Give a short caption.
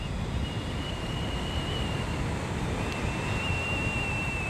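Wind rushing over the microphone of a camera riding on a hang glider in flight: a steady, low-heavy rumble of airflow. A faint, thin high whistle holds on and off over it.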